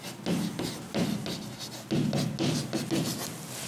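Chalk writing on a chalkboard: a series of short scratching strokes and taps, about half a dozen separate ones, as a word is written in capital letters.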